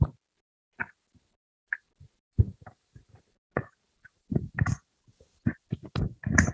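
A microphone being handled and adjusted close to the body: irregular knocks, bumps and rustles, loudest near the middle and about two thirds of the way through.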